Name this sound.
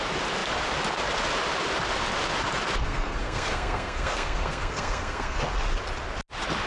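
footsteps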